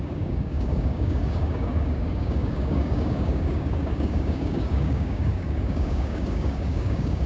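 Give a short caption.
Freight train cars, mostly autoracks, rolling past close by.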